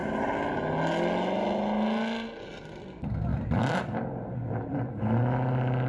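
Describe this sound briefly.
V8 sports cars, among them a Ford Mustang GT and a C5 Corvette, revving and accelerating away one after another.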